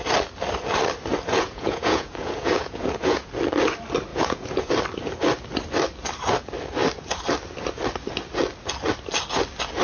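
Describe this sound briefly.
Close-miked crunching of a molded ball of shaved ice being bitten and chewed.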